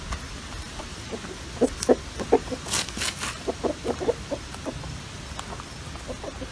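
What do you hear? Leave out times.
Chickens clucking softly in short, scattered clucks.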